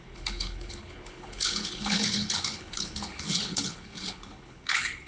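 Plastic parts of a transforming toy police boat clicking and knocking as it is handled and turned on a wooden table, in short irregular clicks with a louder knock about four and a half seconds in, over a steady low hum.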